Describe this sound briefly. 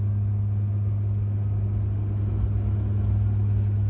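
Cabin noise of a Bombardier Dash 8 Q400 at take-off power, climbing out just after rotation: its PW150A turboprops and six-blade propellers make a loud, steady drone with a strong deep hum.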